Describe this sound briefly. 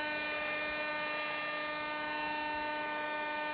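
WORX 20V cordless electric leaf blower running: its motor and fan spin up to a steady whine with a rush of air.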